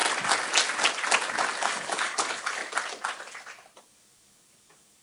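Audience applauding, the clapping dying away and stopping about three and a half seconds in.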